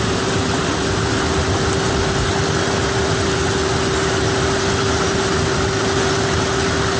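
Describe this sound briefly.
Powerspout micro-hydro turbine running: a steady, constant whine over an even rushing hiss.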